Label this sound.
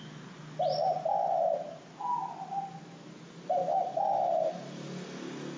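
dove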